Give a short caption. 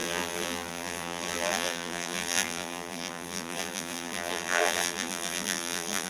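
Water splashing and lapping in a slow river as two golden retrievers swim, paddling through it, with scattered small splashes over a steady trickle of water.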